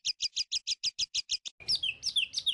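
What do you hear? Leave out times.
Recorded songbird calls edited into a looping training track. Rapid strings of sharp chirps, buzzy trills and fast clicking rattles, in segments that repeat and break off abruptly into brief dead silence.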